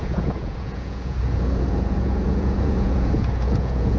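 Ski-Doo Skandic 900 ACE snowmobile's four-stroke three-cylinder engine running steadily under way, with wind buffeting the microphone.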